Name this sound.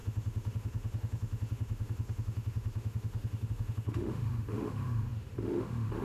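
motorcycle engine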